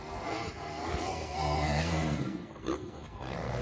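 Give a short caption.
Dirt bike engine revving up and down over and over as it is ridden round a motocross track.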